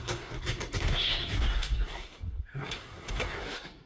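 An interior door to the garage being opened and walked through: scattered clicks and knocks, with a louder dull thump and rumble from about one to two seconds in, then quieter toward the end.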